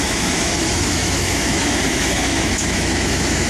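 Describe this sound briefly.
Steady low hum of an idling engine under general street noise.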